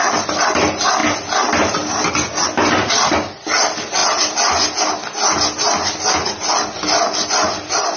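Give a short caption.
Wooden spatula scraping and slapping a thick gram-flour (besan) and oil paste around a metal kadai in quick, even, rhythmic strokes. This is the continuous stirring stage of making Mysore pak, kept up until the besan stops absorbing oil.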